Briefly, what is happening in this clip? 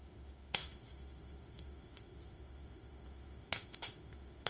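Small hard-plastic parts of a miniature kitchen kit being snapped off their plastic runner: a few sharp, separate clicks.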